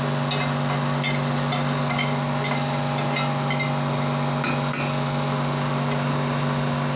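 A utensil knocking and scraping against cookware in light, irregular taps, about two a second, with two louder knocks about four and a half seconds in, then stopping. A steady hum from a kitchen range hood fan runs underneath.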